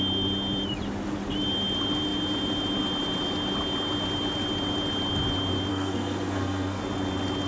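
Small boat's motor running steadily while underway, with water noise along the hull. A steady high-pitched whine runs over it and drops out for about half a second a little after the start.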